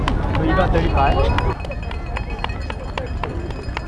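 Quick, even footsteps, about four a second, with people's voices in the background during the first second or so.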